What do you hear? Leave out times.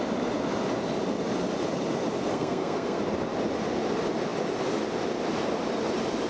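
R42 subway train running into the station alongside the platform, with a steady rumble of wheels on rail.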